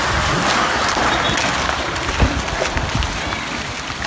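Footsteps on a wet road, a few separate steps over a steady rushing background hiss.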